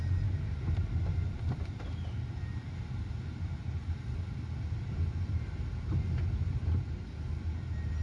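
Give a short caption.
Steady low rumble of a car's engine and tyres heard from inside the cabin while driving slowly in city traffic.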